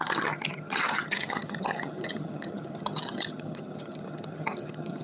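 Surf Excel washing powder being tipped from its packet into a bowl: a string of short, irregular, grainy rustles for about three and a half seconds, then a few faint ticks.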